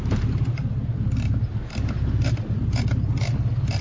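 Fishing boat's engine running steadily under way, a loud low rumble, with short sharp clicks or rasps repeating about twice a second over it.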